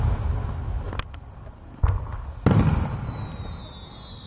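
Aerial firework shells bursting: a rumbling boom dying away, then a sharp crack and two more bangs, the last followed by a long rumble. From about halfway a high whistle slowly falls in pitch.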